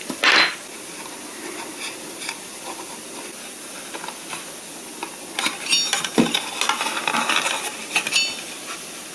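A single sharp metallic clink about half a second in as the tweezers are put down. Several seconds later comes a run of small clicks and light plastic rustling as fingers press a thin wire into a 3D-printed PLA case.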